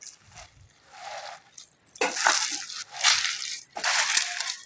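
Hands kneading and squeezing a raw beef mince, potato and onion kebab mixture, a wet crushing sound in repeated strokes about once a second, louder in the second half.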